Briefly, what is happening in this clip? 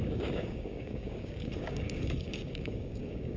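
Wind rushing over the camera's microphone as a ski tourer skis downhill through snow, with the skis sliding on the snow.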